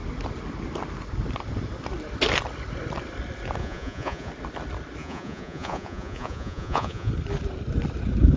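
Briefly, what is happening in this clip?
Street ambience.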